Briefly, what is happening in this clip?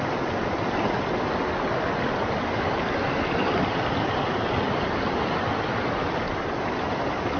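Steady rush of a fast-flowing stream, its water gushing through and past a woven bamboo fish trap.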